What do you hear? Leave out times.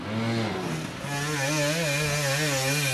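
Off-road dirt bike engines revving and bogging as riders work over obstacles.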